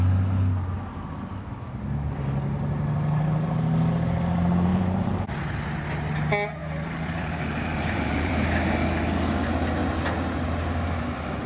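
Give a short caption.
Heavy diesel trucks pulling away and accelerating, engine pitch climbing and dropping back in steps as they shift gears.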